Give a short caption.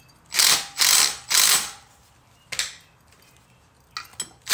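Cordless impact driver running in repeated short bursts as it drives the bolts securing the rear sprocket to a dirt bike's wheel hub.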